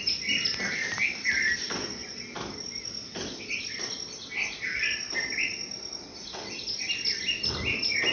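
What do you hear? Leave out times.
A steady, high, pulsing cricket trill.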